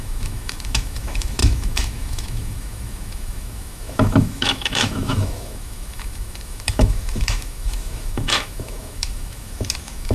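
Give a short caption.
Lego Technic plastic parts clicking and knocking irregularly as they are handled and pressed together during assembly.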